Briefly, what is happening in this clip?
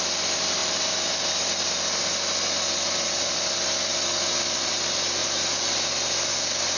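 Logmaster band sawmill with an 86 hp engine, running at a steady speed. Its engine hum sits under a strong, even high hiss.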